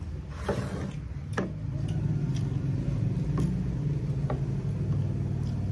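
An engine runs steadily with a low hum that grows louder about one and a half seconds in. A few light clicks, roughly one a second, sound over it.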